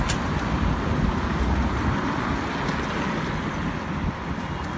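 Road traffic noise from a city street, with a car passing close by; a steady low rumble that swells slightly about a second in.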